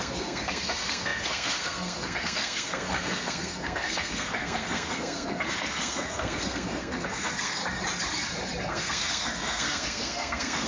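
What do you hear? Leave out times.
Passenger train coaches passing at speed close by: a steady, loud rumble and rattle of steel wheels on the rails with a running clatter of clacks.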